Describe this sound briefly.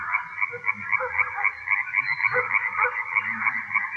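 Dense chorus of frogs croaking, many pulsing calls overlapping into a steady rhythmic din.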